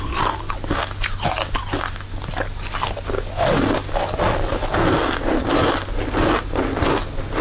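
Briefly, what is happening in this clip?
Close-miked biting and crunching of frost-covered purple frozen cubes, a dense run of crisp, irregular crackles and snaps as they are chewed.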